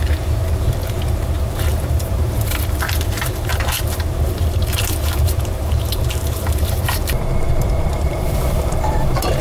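Knife cutting raw meat in an enamel bowl, with scattered light clicks and scrapes over a steady low rumble. Near the end a glass lid clinks on a saucepan on the wood stove.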